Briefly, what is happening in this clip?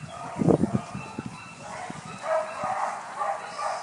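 A pack of dogs barking and yipping over and over.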